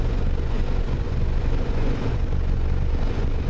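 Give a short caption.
Pilatus PC-6 Porter's turboprop engine and propeller droning steadily, heard from inside the cabin.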